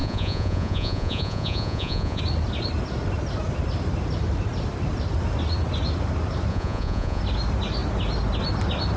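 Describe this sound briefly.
A bird chirping faintly: quick runs of short, high chirps, three to six at a time, repeating throughout.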